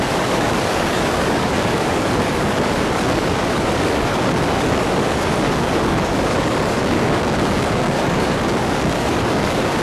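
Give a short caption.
Steady rush of freefall wind over a skydiving camera's microphone.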